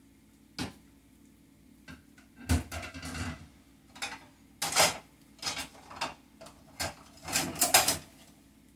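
Kitchen utensils clattering and knocking as a spatula is picked out from among them: a single knock a little over half a second in, then irregular runs of clinks and clatters, loudest about halfway through and near the end. A low steady hum runs underneath.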